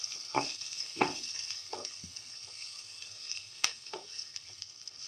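Onion, garlic and ginger sautéing in oil in a coated frying pan: a steady sizzle, with a spatula stirring and scraping across the pan in separate strokes. There is a sharp click about three and a half seconds in.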